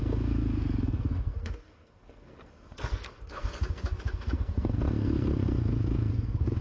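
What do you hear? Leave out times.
Yamaha Raptor 700R quad's single-cylinder four-stroke engine running while ridden, the throttle opening and easing in turn.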